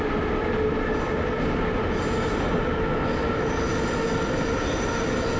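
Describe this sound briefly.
Moscow metro Ezh3-series car running, heard from inside the saloon: a steady rolling rumble with a motor whine that slowly rises in pitch as the train gathers speed.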